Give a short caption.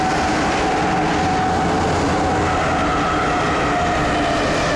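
Soviet-built 81-71 metro car under way in the tunnel, heard from inside the carriage.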